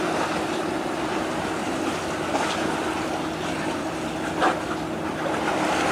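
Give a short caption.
Harbour ambience of waves washing and wind.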